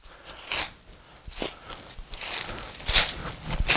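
Footsteps crunching through dry leaf litter at a walking pace, about one step every second, growing louder in the second half.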